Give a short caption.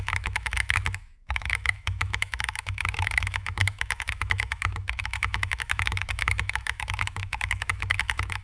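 Typing on an OG60 retro mechanical keyboard with stock Boba U4T tactile switches, Clear 2048 keycaps and a gasket-mounted polycarbonate plate with case and plate foam: a steady run of key presses with a few brief pauses.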